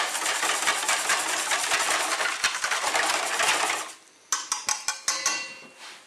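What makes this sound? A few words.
whisk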